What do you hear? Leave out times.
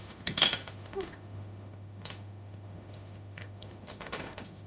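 Irregular clicks and light clatter of small plastic Lego pieces being handled and pressed together, with wheel parts being fitted onto a toy car chassis.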